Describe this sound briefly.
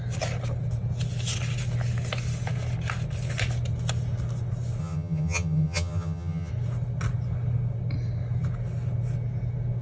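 Small craft scissors snipping a box sticker out of a sticker sheet, with paper rustling.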